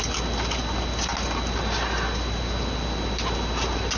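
Scattered light clicks and taps from stiff painted-paper tags and cards being handled and shuffled in the hands, the loudest pair about one and a half seconds in.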